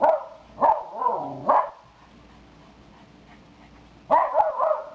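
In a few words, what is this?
dog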